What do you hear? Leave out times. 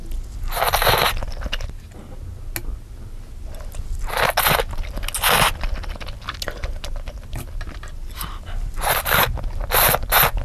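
Close-up mouth sounds of eating udon noodles.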